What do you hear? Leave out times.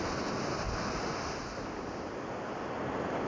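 Sea surf washing, with wind blowing.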